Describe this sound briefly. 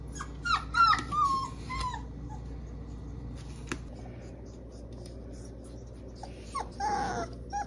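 Four-week-old puppies whimpering in runs of short high cries.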